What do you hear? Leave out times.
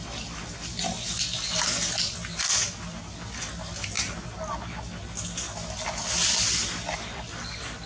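Irregular crackling and rustling of leaves and twigs.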